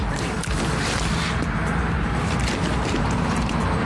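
Handling noise as a grass carp is lifted off the ground: irregular knocks, slaps and rustles over a low steady rumble.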